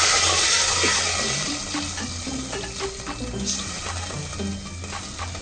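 Soaked rice dropped into hot ghee and cumin seeds in a pot: a loud sizzle that slowly dies down as the rice is stirred.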